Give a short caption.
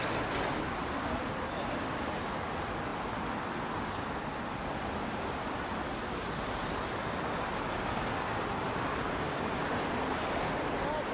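Steady noise of road traffic, cars and vans, passing close by on a city bridge's roadway.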